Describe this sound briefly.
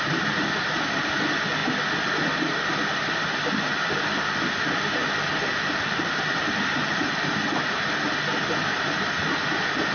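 Steady rushing hiss of a running aquarium filter, with a faint crackle underneath.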